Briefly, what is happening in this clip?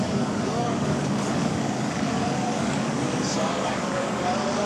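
Several BriSCA F1 stock cars' big V8 engines racing round the track: a continuous loud wash of engine notes rising and falling as the cars pass, with scattered sharp clicks.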